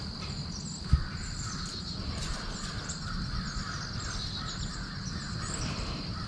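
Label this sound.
woodland ambience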